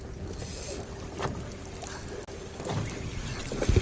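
Wind rumbling on the microphone on a small fishing boat, with a faint steady hum in the first half. A quick cluster of sharp knocks comes about four seconds in.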